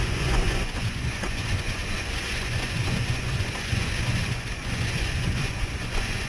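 Wind buffeting the microphone and water hissing past a windsurf board under sail, with a steady fluttering rumble.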